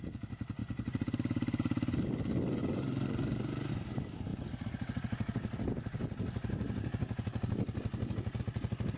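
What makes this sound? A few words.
quad engine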